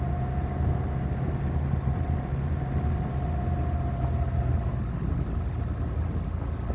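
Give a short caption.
Suzuki Grand Vitara running along a gravel track, heard from a camera on its roof: a steady engine note over road noise.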